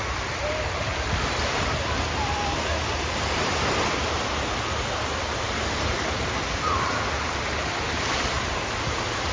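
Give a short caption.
Small waves lapping and breaking on a sandy shore, a steady wash of surf.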